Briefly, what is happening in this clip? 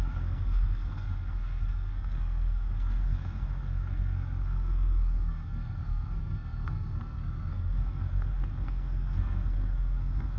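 Low rumble of wind buffeting and tyre noise from a quiet vehicle driving a muddy dirt road, picked up by a camera on its front bumper.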